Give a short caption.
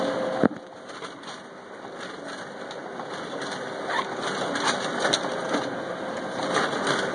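Canon imageRUNNER ADVANCE 8105 copier and finisher running, a steady mechanical whir with rapid clicking and clatter of paper handling.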